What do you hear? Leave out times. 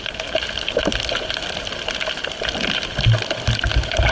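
Underwater sound picked up by a camera held below the surface over a coral reef: a steady wash with a faint hum and a constant crackle of fine clicks, broken by occasional low bumps.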